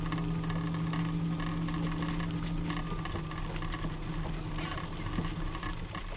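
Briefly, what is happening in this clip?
Towboat engine throttling up hard to pull a wakeboarder out of the water.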